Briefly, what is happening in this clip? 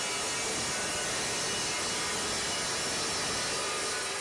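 Metal-cutting chop saw cutting through square steel tubing: a steady, loud cut with a constant motor tone under the hiss of the blade in the steel.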